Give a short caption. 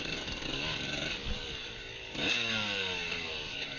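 Off-road dirt bike engine revving up and down again and again as it is ridden hard, with occasional sharp knocks.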